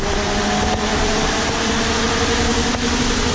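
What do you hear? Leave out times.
Inside a Nova Bus LFSe electric bus on the move: the whine of its TM4 LSM280 electric drive motor, several tones slowly rising and falling in pitch with the bus's speed, over a steady low road rumble.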